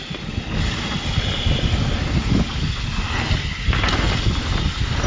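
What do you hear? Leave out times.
Mountain bike riding noise: wind buffeting the camera microphone over tyres rolling on a dirt trail, with sharp rattles and clicks from the bike.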